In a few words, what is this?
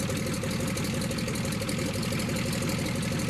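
aircraft engine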